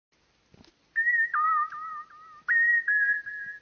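Whistling: steady high notes start about a second in, often two pitches at once, in several held notes with short breaks, the last one a little lower and quieter.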